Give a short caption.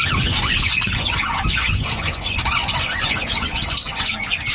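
Budgerigars chattering and squawking without pause, many short high calls overlapping.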